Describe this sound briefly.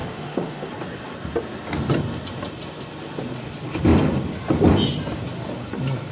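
Goat kids jostling around a feeding bottle: irregular knocks, hoof taps and scuffling on a plank floor.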